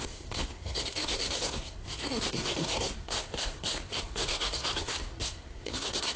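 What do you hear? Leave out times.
A fingernail being filed with a nail file: gritty back-and-forth rasping, sometimes a steady rub and sometimes quick runs of short strokes, broken by brief pauses.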